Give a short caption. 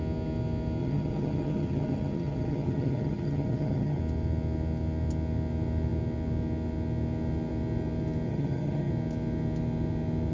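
Airliner engines and airflow droning steadily inside the passenger cabin in flight: a constant low hum with several steady tones under an even rush of air noise.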